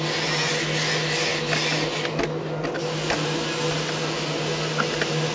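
A small power tool running steadily, shaving raised plastic bumps off the side of an old-style Bosch L-BOXX drawer toolbox, with an uneven scraping hiss over a constant motor hum.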